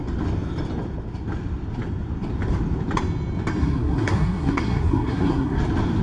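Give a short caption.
Freight train of covered hopper cars rolling past at steady speed: a continuous low rumble of steel wheels on rail, with frequent sharp clacks and faint brief metallic squeaks.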